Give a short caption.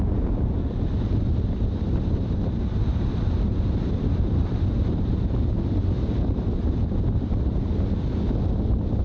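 Steady wind rushing and buffeting over the microphone of a camera on a moving car, mixed with the car's road noise.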